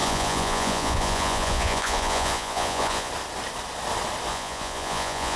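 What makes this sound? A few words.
explosion aftermath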